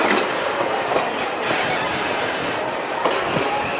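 Steel wheels and trucks of slowly passing railroad coaches rolling on the rails, with irregular clicks and knocks. A thin high wheel squeal comes in near the end.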